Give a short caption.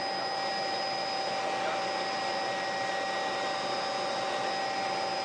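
MD 500 helicopter in cruise flight heard from inside the cabin: its Allison 250 turboshaft and rotor drive give a steady, loud whine of several high tones over a dense rushing noise.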